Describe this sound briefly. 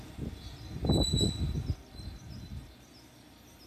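JR Central 311 series electric train pulling into the station and braking to a stop. Its motor whine falls steadily in pitch as it slows, over a rising and falling rumble of wheels on rail. A run of knocks follows.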